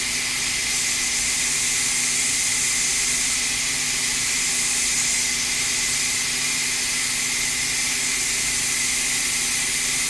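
A hot-air gun blows steadily on a small tantalum capacitor, heating its solder so that the capacitor can be lifted off a logic board with tweezers. It makes a steady airy hiss with a faint hum.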